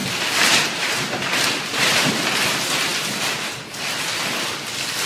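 Large pink anti-static plastic bag rustling and crinkling as it is pulled up and off a metal equipment chassis. The sound comes in several swells, the loudest about half a second in.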